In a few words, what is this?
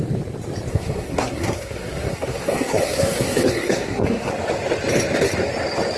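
train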